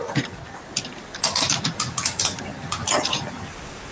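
Computer keyboard typing: short, irregular runs of key clicks, busiest from about a second and a half to two and a half seconds in, with a few more a little after three seconds.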